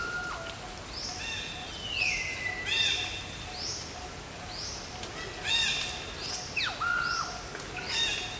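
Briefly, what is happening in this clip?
Forest birds calling.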